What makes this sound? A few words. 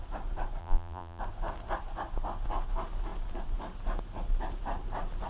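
steam locomotive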